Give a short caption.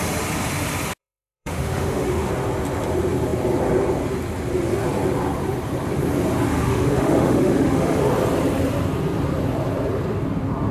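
A regularly repeating high beep over quiet engine-less background.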